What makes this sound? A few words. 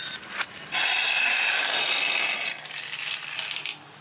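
marble run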